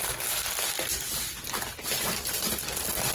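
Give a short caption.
Small plastic bags of diamond-painting drills crinkling and rustling as they are handled, in uneven bursts.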